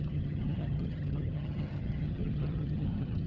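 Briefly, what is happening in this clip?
Strong wind rumbling on the microphone over open sea.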